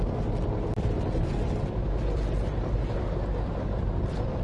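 Charter fishing boat's engine running with a steady hum, mixed with wind on the microphone and the wash of choppy water.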